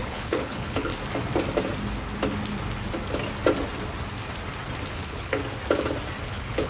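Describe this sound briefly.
Steady rain falling on foliage, a dense patter of individual drops.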